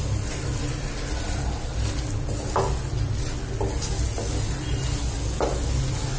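Wooden spatula stirring and scraping a thick paneer and milk-powder kalakand mixture in a nonstick kadai, the mixture being cooked down and dried on a low flame. There are three sharp knocks of the spatula against the pan, about three seconds apart, over a steady low rumble.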